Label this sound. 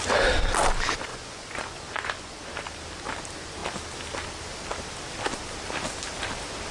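footsteps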